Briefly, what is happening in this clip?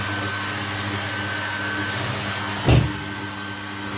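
Hand-held electric hair dryer running steadily, blowing on a dog's coat, its airflow noise carrying a steady motor hum.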